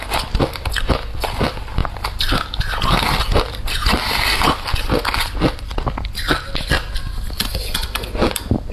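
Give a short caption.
Shaved ice and frozen passion fruit being bitten and chewed close to the microphone.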